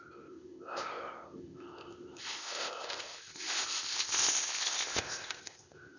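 Footsteps crunching through dry leaf litter and twigs, an irregular run of crackling steps that is busiest in the middle, with a sharp snap about five seconds in.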